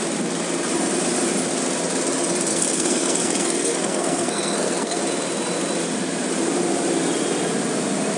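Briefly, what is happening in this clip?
Small go-kart engines running as several karts lap the track, the sound swelling and easing as they come past and move away.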